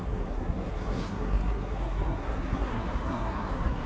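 Steady city street noise: a low traffic rumble with an even hiss over it.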